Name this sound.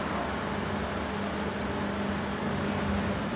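traffic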